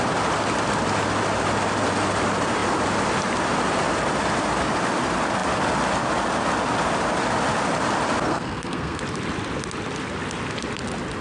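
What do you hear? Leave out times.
Steady rush of a fast mountain river over rapids.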